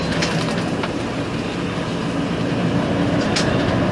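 Steady engine hum and road noise heard inside a moving bus, with a faint click about three and a half seconds in.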